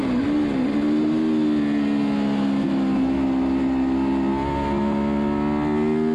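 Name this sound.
motorcycle engine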